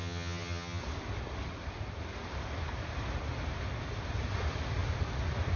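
Ocean surf washing over a rocky shore, a steady rush of breaking waves, with wind rumbling on the microphone.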